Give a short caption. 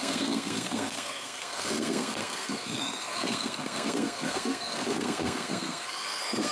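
Electric hand mixer running, its twin wire beaters churning a stiff butter, flour, sugar and egg dough in a stainless-steel bowl, creaming it until fluffy. A steady motor whine over uneven churning and knocking from the beaters in the thick dough.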